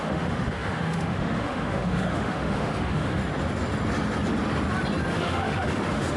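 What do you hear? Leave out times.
Busy city street ambience: many passers-by talking indistinctly, with scattered sharp clicks of footsteps and a low rumble of traffic and wind on the microphone underneath.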